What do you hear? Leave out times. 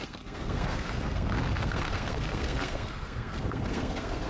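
Skis carving turns on snow.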